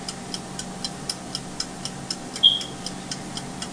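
A clock ticking quickly and evenly over a low steady hum, counting down the time a man has been given to think. A brief high chirp sounds about two-thirds of the way in.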